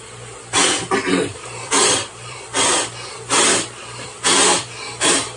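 A chisel scraping out honeycomb in repeated rough strokes, about six of them under a second apart, over a steady low hum.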